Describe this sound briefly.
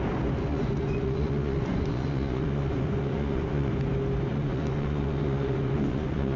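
Steady running noise inside an E5 series Shinkansen carriage at speed, a dense even rumble.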